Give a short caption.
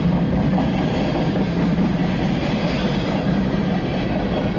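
Freight train boxcars rolling steadily past at close range: a continuous rumble of steel wheels on the rails, with clatter over the rail joints.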